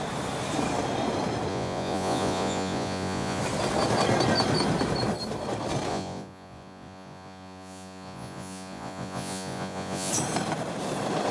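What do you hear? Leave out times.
MBTA Orange Line rapid-transit train running past close by, wheels clacking over the rail joints, with a faint high wheel squeal now and then. The noise swells and dips several times as the cars go by.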